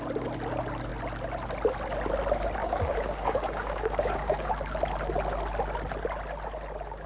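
Small stream trickling and splashing over a fallen log, with a steady low hum underneath; the sound fades out just before the end.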